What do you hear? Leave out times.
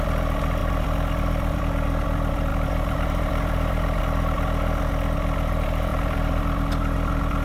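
John Deere subcompact tractor's diesel engine running steadily.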